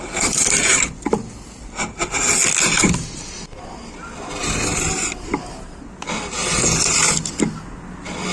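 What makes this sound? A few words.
gouge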